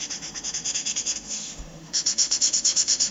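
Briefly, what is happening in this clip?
Marker pen rubbing on paper in quick back-and-forth colouring strokes, in several runs with short pauses between.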